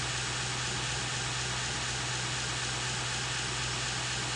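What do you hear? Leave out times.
Steady hiss with a low, even hum underneath and no grinding or other events.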